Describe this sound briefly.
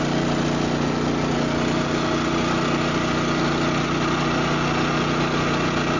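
Predator 2000 inverter generator running steadily.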